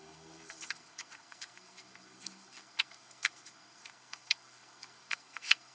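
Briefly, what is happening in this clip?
Light, scattered clicks and taps of a wooden cage puzzle being handled and turned over, its wooden pieces knocking against the frame.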